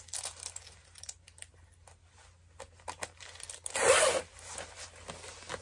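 Thick metal zipper on a work jacket: small clicks and rustles as the ends are fitted together at the hem, then one quick zip up about four seconds in.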